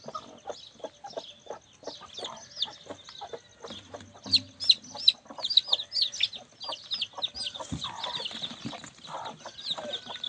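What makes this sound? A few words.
chick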